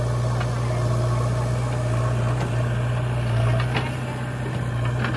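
Diesel engines of farm tractors and a JCB 3DX backhoe loader running steadily, with a constant low hum and a few brief knocks.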